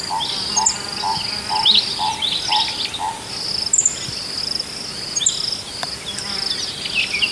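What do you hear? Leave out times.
Insect chorus with a rapid, steady pulsing trill, and several wild birds calling over it.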